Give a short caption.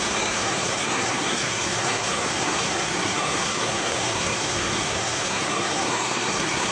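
VW Amarok's engine idling as the 4WD creeps forward at the top of a steep washout.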